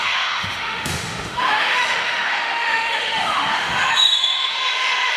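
Volleyball rally in a gymnasium: the ball struck sharply by players' hands, amid high-pitched calling and shouting from players and spectators that echoes in the hall. The loudest moment is a sharp smack of the ball about half a second in.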